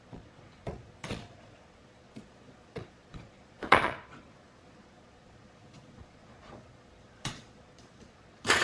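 Scattered sharp clicks and clacks of side cutters snipping and prying at the connection strips of an electric scooter's lithium-ion battery pack, loudest about three and a half seconds in and again near the end.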